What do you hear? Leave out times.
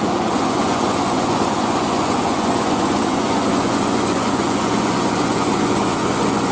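Engine of a mobile rice-milling machine running steadily and evenly, driving the huller.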